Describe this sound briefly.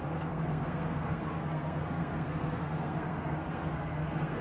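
Steady cabin noise of a Boeing 737-700 in cruise: a constant rush of air with a low, even engine drone underneath.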